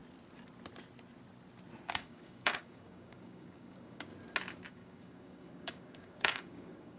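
Sharp clicks and taps of small hard plastic model-kit parts and runner being handled, about seven scattered separate clicks.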